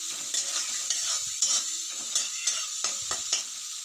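Crushed garlic and green chilli sizzling steadily in hot oil in a metal kadhai. A metal spatula stirs them, with scattered scrapes and light knocks against the pan.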